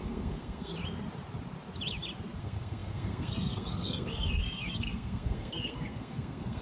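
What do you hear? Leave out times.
Small birds chirping, with many short high chirps and trills throughout, over water lapping gently at a pond shore.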